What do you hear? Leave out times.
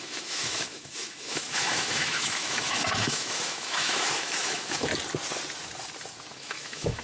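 Handling noise of gear being packed into a bag on a car seat: irregular rustling and crinkling of plastic packaging and fabric, with clicks and occasional thunks.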